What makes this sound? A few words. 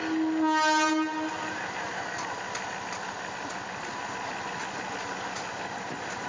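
locomotive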